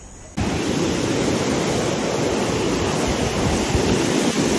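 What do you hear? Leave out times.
Surf washing up a sandy beach.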